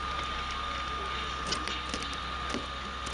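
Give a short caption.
Steady hiss of a fire hose dousing a burning car.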